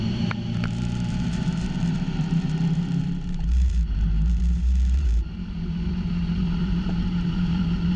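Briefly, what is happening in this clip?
2014 BMW S1000RR's inline-four engine running as the bike is ridden at low speed in traffic.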